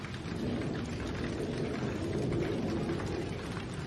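Steady rain falling, with a low rumble of thunder that builds about half a second in, is loudest past the middle, then fades.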